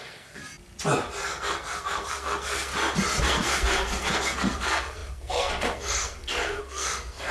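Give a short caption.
A man breathing hard in quick, rhythmic breaths while exercising.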